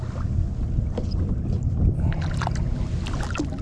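Water lapping against a kayak hull under a low wind rumble on the microphone. From about halfway through comes a run of small splashes and drips as a caught fish is handled over the side and lowered into the water for release.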